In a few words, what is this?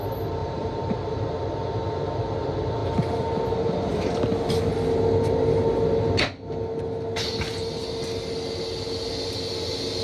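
toilet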